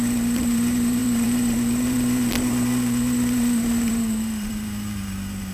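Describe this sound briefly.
Aprilia RSV-R's 60-degree V-twin at race pace, heard through a helmet camera.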